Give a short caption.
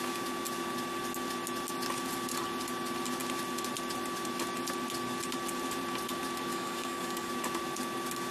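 Scattered light clicks and taps, irregular and brief, of hands handling cardstock and small cut white pieces on a craft mat.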